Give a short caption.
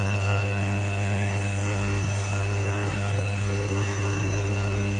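Steady electrical hum and hiss of a stationary Class 334 electric multiple unit's onboard equipment, heard inside the carriage, with a constant high-pitched whine over a low hum.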